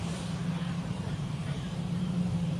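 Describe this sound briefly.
Two rear-mounted turbofan engines of a Bombardier Global business jet running at taxi power: a steady low drone with a jet hiss.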